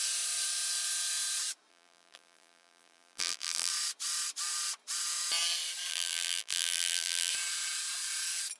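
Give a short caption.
Bosch cordless jigsaw cutting a curve in a wooden panel. It runs steadily in long stretches with brief stops.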